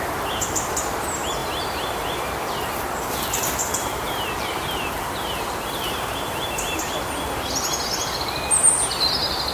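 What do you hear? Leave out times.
Small songbirds calling with many short, repeated downward chirps, high in pitch, over a steady background hiss of outdoor ambience.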